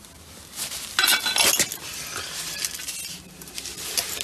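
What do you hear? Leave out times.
Toyota FJ Cruiser lower control arm ball joint rocked by hand, giving sharp metallic clicks.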